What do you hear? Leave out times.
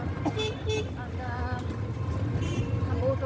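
Street traffic heard from inside an open rickshaw: a steady low rumble of road and motor noise.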